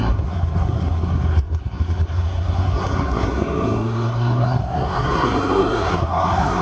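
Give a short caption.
Brabham BT62's V8 heard from inside the cockpit on track, accelerating hard with the revs climbing and dropping back at each gear change.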